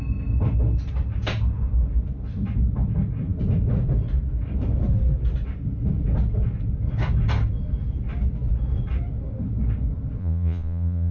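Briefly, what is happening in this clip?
Stadler GTW train running along the tracks: a steady low rumble with frequent short clicks and knocks as the wheels pass over rail joints and points.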